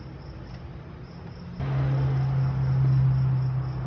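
A steady low hum with a hiss sets in about two seconds in, over the faint steady chirping of a cricket.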